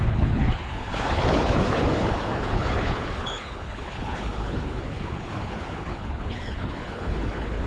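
Small ocean waves breaking and washing up the beach, with wind rumbling on the microphone; one wash swells louder about a second in. Two faint high chirps come through partway along.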